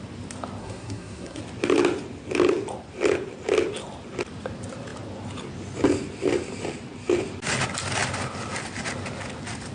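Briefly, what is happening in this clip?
Hands pressing into and breaking humidifier freezer frost heaped on a metal tray.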